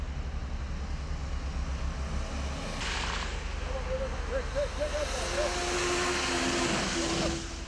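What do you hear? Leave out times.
Outdoor roadside sound: heavy vehicle engines running with a steady low rumble and traffic passing on a wet road, with faint voices in the background. The sound changes abruptly a few times.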